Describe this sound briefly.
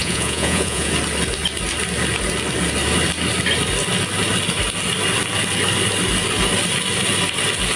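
Chicken wings sizzling in hot oil in a nonstick frying pan as they are laid in with metal tongs.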